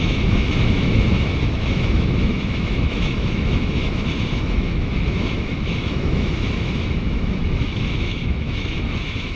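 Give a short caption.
Wind rumbling on the microphone and water hissing past a kiteboard moving at speed.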